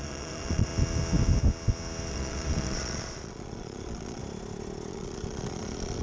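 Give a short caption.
1969 Solex 3800 moped's 49.9 cc two-stroke engine running under way, with wind rumbling on the microphone.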